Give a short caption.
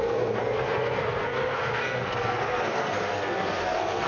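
Formula 1 cars' 2.4-litre V8 engines at high revs on the opening lap, heard as a dense, steady drone from the pack.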